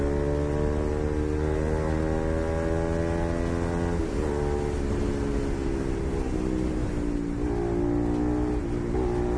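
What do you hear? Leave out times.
Single-cylinder 200 cc sport motorcycle engine, a Bajaj Pulsar RS 200, heard from the rider's seat as it accelerates through the gears.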